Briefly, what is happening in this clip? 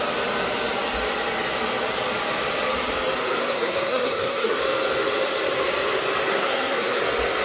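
Handheld hair dryer running steadily: a constant rush of air with a faint motor whine.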